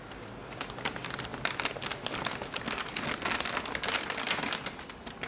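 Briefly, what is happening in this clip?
Clear plastic packaging bag crinkling and rustling loudly as hands pull it off a folded bicycle.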